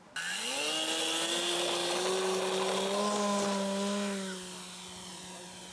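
Small electric RC model plane's motor and propeller whining up to full power about half a second in, holding a steady pitch through the takeoff run, then quieter near the end as the plane climbs away.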